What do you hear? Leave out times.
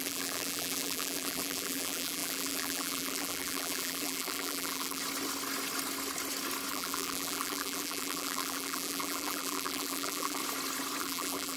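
Backwash water from a Bestway sand filter gushing out of a hose and splashing into a plastic basin.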